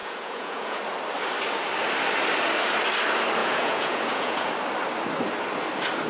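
Street traffic: a truck passes close by on the road, its noise swelling to a peak about two and a half seconds in and then slowly fading.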